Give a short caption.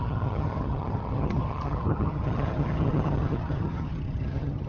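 Wind rushing over the camera microphone mixed with the rolling noise of mountain-bike tyres on tarmac and gravel, with a few sharp knocks from bumps.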